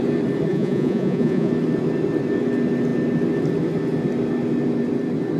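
Airbus A320 jet engines and airflow heard inside the passenger cabin during the climb after take-off: a steady drone with a strong low hum and a faint high whine.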